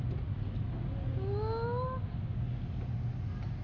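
Steady low rumble of room noise, with a short rising hum from a child about one and a half seconds in.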